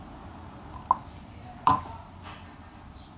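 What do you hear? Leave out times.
Red slime being stretched and squeezed by hand.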